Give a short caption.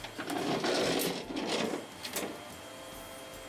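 Handling sounds at a 3D printer's material cartridge bay: a series of sharp plastic clicks and knocks.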